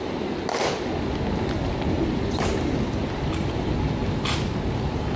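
Sharp heel clicks of Tomb Guard sentinels' metal-tapped shoes striking the stone plaza as they march, four clicks about two seconds apart, the first the loudest, over a steady outdoor hush.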